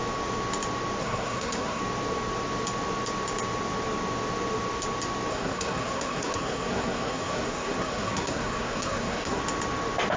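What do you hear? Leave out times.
Mouse-button clicks of a PICTEK wired gaming mouse, clicking at an irregular pace, often in quick double-click pairs, as text is selected and copied.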